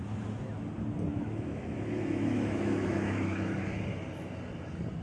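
Provincial bus with a locally built body driving past on a street, its engine running at a steady pitch. It is loudest about halfway through, then fades as the bus pulls away.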